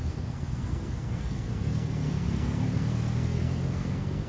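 BMW S1000RR's inline-four engine running at low revs with a steady, low exhaust rumble, a little louder around the middle as the bike creeps forward.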